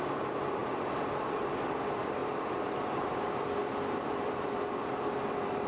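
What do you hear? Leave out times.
Cabin sound of a Suzuki Every kei van with Auto Gear Shift, heard from its cargo area while cruising at a steady speed: the 660 cc three-cylinder engine's drone mixed with road and wind noise.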